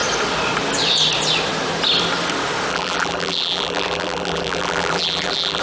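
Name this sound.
animal chirps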